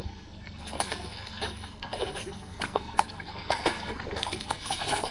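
Hooked trout splashing and thrashing at the surface beside the boat as it is brought into the landing net: a run of short, irregular splashes over a steady low hum.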